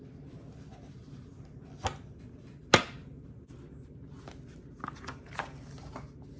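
A wooden serving board and glass mug set down on a stone countertop: two knocks about a second apart, the second louder. Then a few softer clicks and paper rustles as a pen and spiral planner pages are handled.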